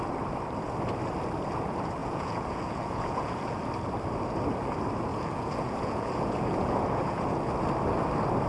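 Wind buffeting the microphone and water rushing along the hull of a sailing yacht under way, a steady even rush.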